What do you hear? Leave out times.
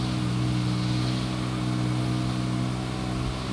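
A steady low machine hum, like an engine running at a constant idle, holding the same pitch throughout.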